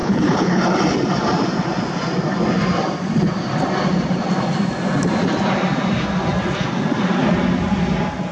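An airplane passing overhead: a loud, steady engine noise with a faint high whine that slowly falls in pitch over several seconds.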